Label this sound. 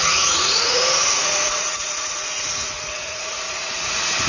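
power tool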